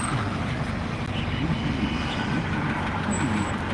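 Steady low rumble of a car's engine and running noise heard from inside the cabin.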